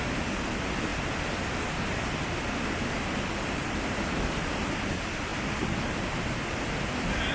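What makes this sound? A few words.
waterfall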